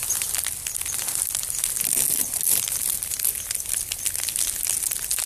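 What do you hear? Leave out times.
Freezing rain ticking on ice-glazed surfaces: many small, irregular crackling clicks.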